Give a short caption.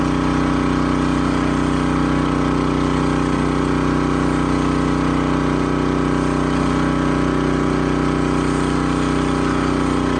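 Gas pressure washer engine running steadily at constant speed while it drives a rotary surface cleaner over concrete.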